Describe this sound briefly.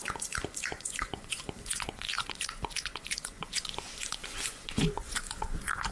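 Close-up wet mouth sounds at the microphone: rapid clicks and smacks of lips and tongue, with a few louder knocks.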